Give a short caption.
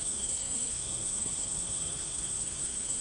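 Field insects singing in a steady high-pitched chorus.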